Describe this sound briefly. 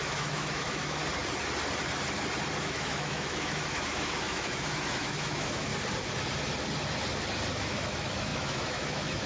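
Piston engine and propeller of a World War II-era aircraft droning steadily in flight, heard loud from inside the cabin under a heavy rush of airflow.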